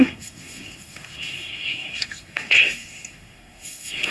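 A faint sniff at a tube of body lotion held to the nose, then two sharp clicks in quick succession about two and a half seconds in.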